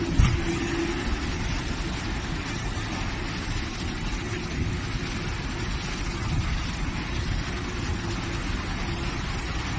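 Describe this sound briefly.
Steady mechanical rumble and hiss of airport apron noise.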